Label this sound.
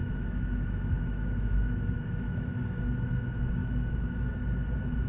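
airplane cabin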